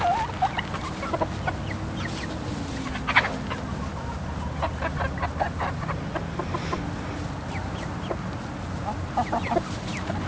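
Hens, silkies among them, clucking softly as they feed on soaked bread, with many short sharp clicks of beaks pecking at the pan.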